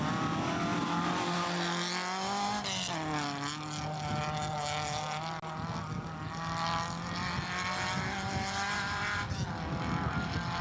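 Rally car engine at high revs as the car accelerates away on a stage. The engine note climbs, drops sharply about two and a half seconds in at a gear change, then holds steady before fading about nine and a half seconds in.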